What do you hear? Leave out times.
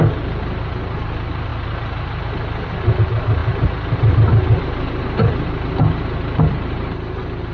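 Case 580K backhoe's diesel engine running steadily.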